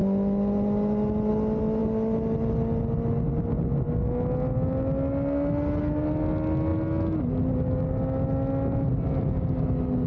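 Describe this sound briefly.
The camera vehicle's motor runs with a clear pitched tone over heavy wind and road noise.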